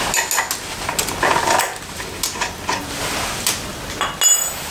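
Scattered light clicks and metal-on-metal clinks from hand work at a motorcycle's rear brake caliper, with one clink ringing briefly near the end.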